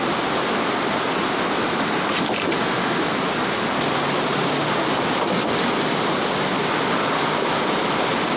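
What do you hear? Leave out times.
Wood being chopped: a few scattered knocks early on.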